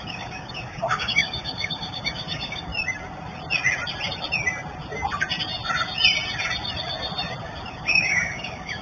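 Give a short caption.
Songbirds singing: northern cardinals, Carolina wrens and an American robin, many short chirps and down-slurred whistles overlapping, over a faint low hum.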